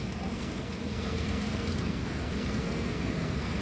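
Steady low rumble of road traffic and idling vehicle engines at a busy bus terminal.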